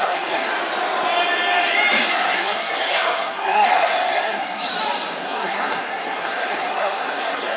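Dodgeball play in a large gym hall: players' voices calling out across the court, echoing, with rubber dodgeballs bouncing on the court floor.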